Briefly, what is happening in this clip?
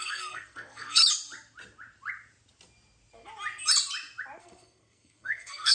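Rainbow lorikeet calling.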